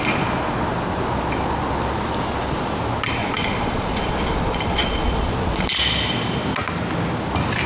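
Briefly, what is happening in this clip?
Handling noise at a workbench: scissors, a tape dispenser and paper being picked up and set down on a heat press platen, heard as scattered sharp clicks and knocks.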